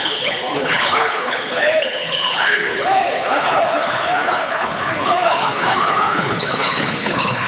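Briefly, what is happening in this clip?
Basketball game in an echoing gym: the ball bouncing on the hardwood court amid players' and spectators' voices.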